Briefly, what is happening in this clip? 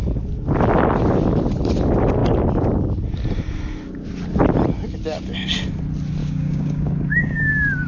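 Wind noise on the microphone, with scattered knocks and rustles as a large redfish is handled in a landing net on a boat's carpeted deck.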